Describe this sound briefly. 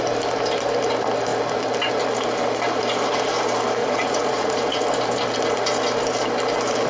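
Batter-coated chicken gizzards deep-frying in 190 °C oil in a deep fryer: a steady sizzle with fine crackles and pops.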